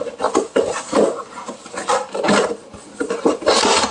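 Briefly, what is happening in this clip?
A paper air filter element and its plastic air filter housing being handled and seated: irregular rubbing, scraping and knocks.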